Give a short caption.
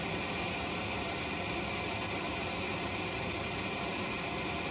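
Pink noise test signal played steadily through a small Sony three-way bookshelf speaker: a constant full-range hiss used to measure the speaker's sound pressure level at a listening seat.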